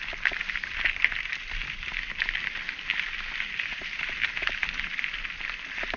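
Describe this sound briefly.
Mountain bike tyres rolling over loose gravel: a steady crunching hiss with many small clicks of stones under the tyres.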